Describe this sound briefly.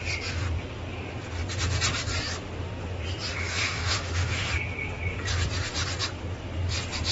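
A hand rubbing oil over raw pizza dough on a pizza tray.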